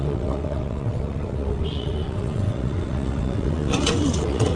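Steady rumble of road traffic, with a couple of short sharp clicks near the end.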